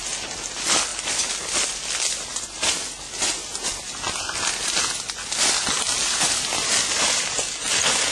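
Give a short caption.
Leaves, twigs and brush rustling and snapping as people push on foot through dense forest undergrowth.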